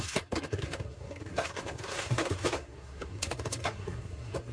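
Two Beyblade Burst tops, Helios Volcano and Brave Valkyrie, spinning in a plastic Beystadium: their tips scrape and whir across the floor while they clash with many sharp clicks and knocks. The sound starts abruptly, as the tops hit the stadium.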